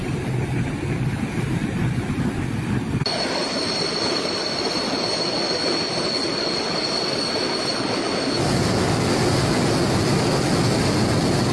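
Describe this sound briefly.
Four-engine turboprop amphibious aircraft (AG600) running its engines while taxiing: steady loud propeller and engine noise with a thin high whine.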